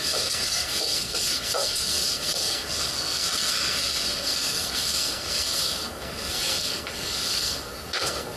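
A felt whiteboard eraser rubbing across a whiteboard in repeated back-and-forth strokes, easing off about five and a half seconds in. A single sharp knock comes near the end.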